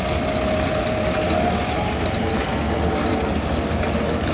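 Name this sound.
tractor engine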